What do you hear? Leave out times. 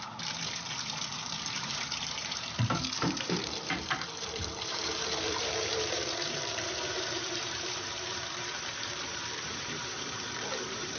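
Bathtub faucet running steadily into a plastic bucket standing in the tub, filling it with water.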